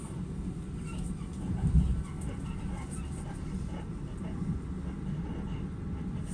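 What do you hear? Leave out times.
A Southeastern passenger train running at speed, heard from inside the carriage: a steady low rumble from the wheels and running gear, with several short thumps.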